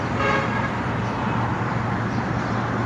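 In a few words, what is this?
traffic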